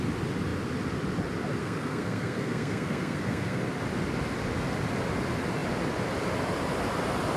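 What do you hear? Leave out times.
Ocean surf.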